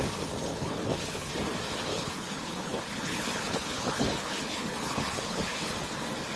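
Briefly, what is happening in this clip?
Medical helicopter running on the ground before lift-off, its turbine engine and rotor making a loud, steady noise.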